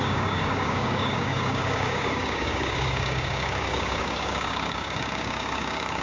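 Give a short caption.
Volvo semi-truck diesel engine idling steadily.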